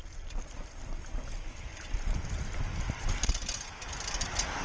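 Wind buffeting the microphone as a Lime bike is ridden, a steady low rumble mixed with rolling noise, with scattered light rattling clicks about three seconds in and a swell of hiss near the end.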